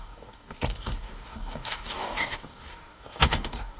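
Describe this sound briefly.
Scattered sharp clicks and knocks, with rustling between them, from a double-DIN car stereo head unit being handled in the dash opening while its antenna cable is plugged into the back.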